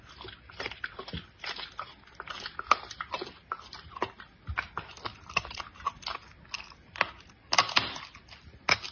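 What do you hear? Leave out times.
Leopard cub eating raw meat and chicken from a dish: irregular wet licking, smacking and chewing sounds, close up, with a few louder bites.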